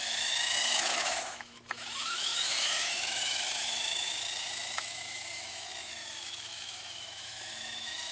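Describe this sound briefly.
Electric motor of an Xtreme Hobby XHC-100 RC car whining, its pitch rising and falling as the car speeds up and slows, with a loud hiss.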